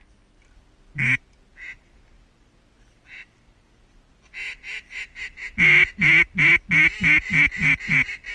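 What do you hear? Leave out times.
Mallard duck call blown in a run of quacks.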